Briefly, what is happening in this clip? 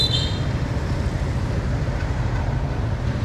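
Steady low rumble of riding a motorbike through town traffic: the engine and road noise of the moving bike with passing vehicles.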